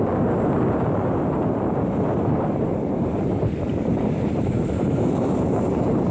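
Strong wind buffeting the microphone: a loud, steady rush with no clear tone, easing briefly just after the end.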